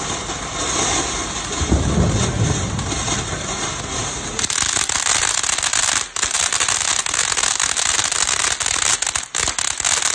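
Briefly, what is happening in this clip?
Jupiter 'Apollo' Italian fountain firework burning, a hissing spray of sparks.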